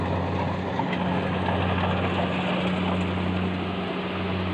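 Kubota DC-70 Plus combine harvester running: the steady drone of its diesel engine under a dense, even mechanical rush.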